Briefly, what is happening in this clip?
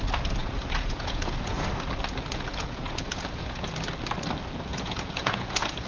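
Wood campfire burning: many irregular sharp crackles and pops over a steady low rumble of the flames.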